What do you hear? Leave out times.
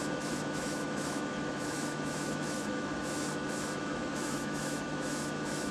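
Paint spraying onto a diecast model car body and wheel, heard as bursts of hiss.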